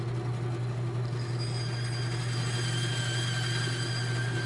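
A motor-driven machine running steadily, like a power tool or small machine tool. It gives a low hum, and a high whine comes in about one and a half seconds in and grows stronger.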